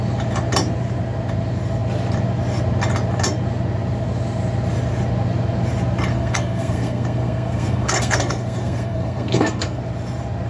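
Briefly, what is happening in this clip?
Small metal clicks, clinks and scraping as a tool is turned by hand in the spark plug hole of a chainsaw cylinder.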